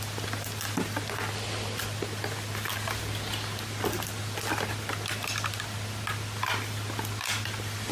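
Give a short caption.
Irregular clicks and crackles of a plastic drink bottle and wire leader being handled, the thin plastic crinkling under the fingers.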